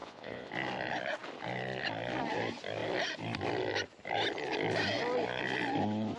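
A group of Idaho pasture pigs grunting steadily up close, with a short break about halfway through.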